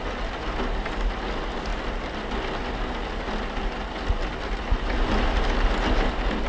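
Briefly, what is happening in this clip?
Steady rain pattering on window glass.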